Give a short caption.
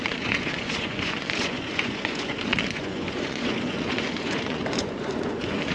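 Mountain bike rolling along a rough trail: tyre noise and drivetrain and frame rattle, a steady rush dotted with many small clicks.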